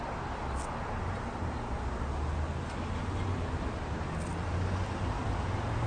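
Two city transit buses rolling slowly forward, their engines a low steady drone that grows gradually louder as they approach. Three brief high-pitched sounds cut in, about half a second in, again past the halfway point and near the end.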